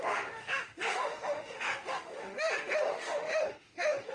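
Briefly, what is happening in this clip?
Dog barking, yipping and whining in a long, rapid run of short calls.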